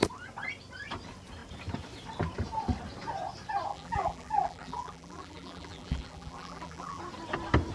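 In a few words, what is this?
rooster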